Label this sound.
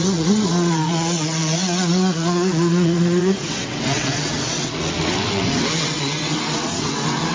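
motorcycle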